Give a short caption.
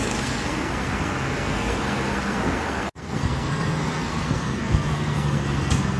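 Road traffic at the curb: a bus and cars driving past.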